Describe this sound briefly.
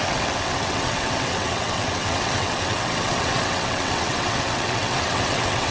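Steady engine-bay noise of a 2003 Dodge Ram 1500's 4.7-litre V8 running with the air conditioning on maximum and the fan on high: an even rushing noise with a low hum underneath.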